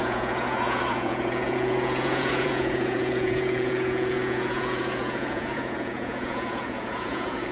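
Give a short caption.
Heng Long 1/16 Tiger 1 RC tank driving, its onboard speaker playing a steady simulated engine rumble that rises and falls slightly in pitch, over the whir of its electric drive and plastic gears.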